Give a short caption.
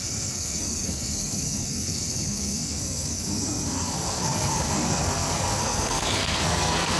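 N-gauge model train running along outdoor track, heard from a camera riding on it: a steady whirring hiss from the small motor and wheels.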